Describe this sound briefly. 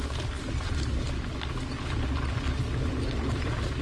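A bicycle riding along a dirt trail, heard from the rider's camera: a steady low wind rumble on the microphone with tyre noise over the ground. Occasional clicks and rattles come from the bike.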